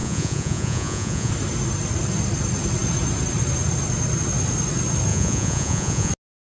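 Steady outdoor background noise: a low rumble with a thin, steady high-pitched whine over it, cutting out completely for about half a second near the end.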